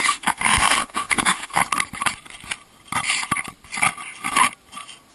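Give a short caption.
Handling noise from a GoPro Hero2 in its waterproof housing, worn on a Doberman's collar: a constant run of rapid, irregular scraping and knocking as the housing rubs and jolts against the dog while it moves.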